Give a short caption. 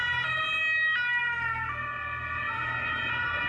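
Several two-tone emergency-vehicle sirens sounding at once, their notes stepping up and down out of step with each other, over the low rumble of vehicle engines.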